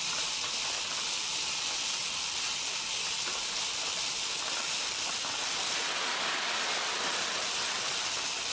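Rice grains trickling from a feed tube onto a conical rice pile: a steady, fine hissing patter of many small grains. About six seconds in it grows louder for about a second as a small avalanche of grains slides down the side of the pile.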